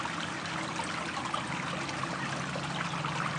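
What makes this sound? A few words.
creek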